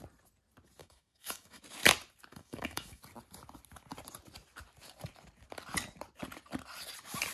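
Paperboard packaging being opened by hand: irregular rustling, scraping and sharp snaps of card flaps and a sleeve, the loudest snap about two seconds in.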